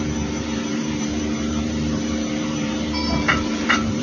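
Steady low machinery hum with a few constant tones, the running equipment of an RTG container crane heard from inside its operator cabin. A few short high blips and a click come near the end.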